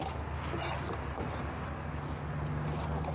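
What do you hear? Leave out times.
Knife chopping vegetables on a cutting board in runs of quick strokes.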